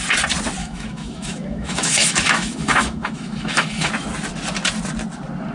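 Axial 1/24-scale Ford Bronco RC truck driving and turning on a ribbed rubber mat: quiet, irregular plastic clicks and rattles, the loudest at the very start and about two seconds in.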